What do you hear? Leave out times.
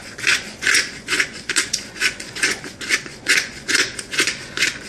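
Hand-twisted black pepper grinder grinding peppercorns.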